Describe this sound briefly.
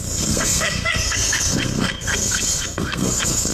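Balloon being blown up, with high squeaky chirps and short pulses.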